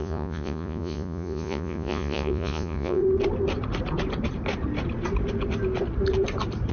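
Eating sounds: wooden chopsticks picking at stir-fried food on a ceramic plate, giving many small irregular clicks and taps. A low steady humming tone comes in briefly about three seconds in and again around six seconds.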